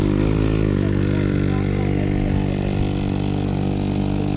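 Small seated scooter's motor running steadily, dropping in pitch about a second in as the scooter rides off.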